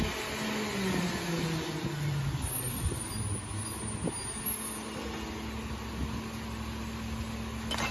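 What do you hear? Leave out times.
Engine of a McNeilus rear-loader garbage truck idling.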